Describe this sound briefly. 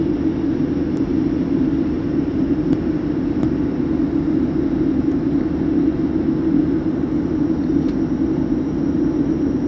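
Steady low rumble of a motorboat under way, heard on board, with no change through the stretch.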